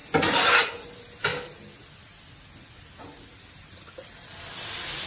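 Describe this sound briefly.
Metal spatulas scraping and clacking on a Blackstone flat-top griddle as corn and cauliflower are stirred, over a background of frying.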